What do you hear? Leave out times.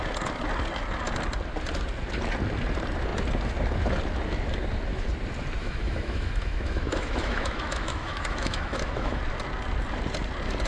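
Electric mountain bike ridden over a rough trail: steady wind noise on the microphone over a constant rattle and clatter of tyres and bike parts over the ground.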